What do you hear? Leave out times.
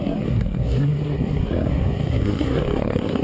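Dirt bike engine heard from the rider's helmet camera while riding a rough trail, its note rising and falling over and over with the throttle. Wind rush and the clatter of the bike over the ground run underneath.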